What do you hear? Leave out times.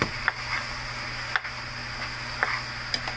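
Ground beef beginning to sizzle in a frying pan while a plastic slotted spoon stirs and breaks it up.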